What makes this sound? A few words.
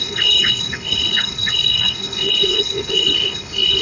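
insects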